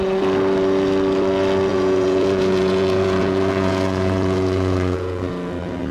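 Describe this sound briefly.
Engine and propeller of an LN-3 Seagull amphibian ultralight running at high power during a high-speed taxi on water, a steady, loud drone.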